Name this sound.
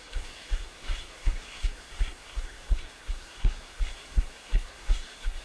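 footsteps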